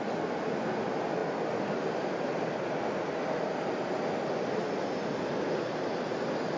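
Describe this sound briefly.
Radio-controlled scale Case IH Quadtrac tracked tractor model running steadily as it pulls a wide cultivator through soil: a constant mechanical drone with a faint high whine from its drive.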